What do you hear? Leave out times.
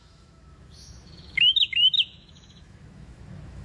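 Caged ashy tailorbird singing.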